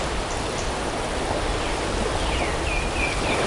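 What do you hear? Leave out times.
Sea surf washing onto a beach.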